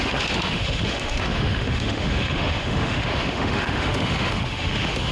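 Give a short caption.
Wind buffeting the microphone on a mountain bike's handlebars during a fast descent, over the rumble of tyres on a gravel road and occasional rattles of the bike.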